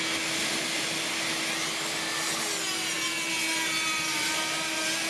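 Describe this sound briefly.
Dremel rotary tool with a small sanding drum grinding the cut fiberglass edge of a speaker hole, its pitch wavering as it bears on the edge, over the steady hum of a shop vac sucking up the dust.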